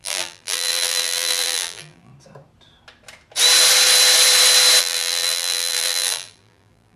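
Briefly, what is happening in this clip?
Cordless drill/driver with a socket spinning out rocker shaft bolts.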